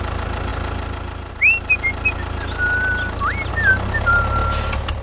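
Tractor engine running steadily with a low rumble that cuts off shortly before the end. A few high whistle-like chirps sound over it from about one and a half seconds in.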